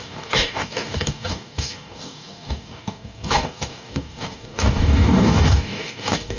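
A box being handled and opened by hand: a sharp tap about half a second in, soft handling ticks, about a second of rustling from the box or its packing a little past the middle, and a second sharp tap near the end.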